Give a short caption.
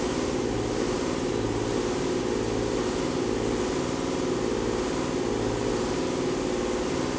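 Vintage electric tramcar running: a steady mechanical hum with a low, uneven pulsing underneath.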